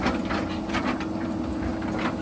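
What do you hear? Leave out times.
JCB backhoe loader's diesel engine running steadily under load, with scattered sharp knocks and scraping as the bucket digs into and breaks rock.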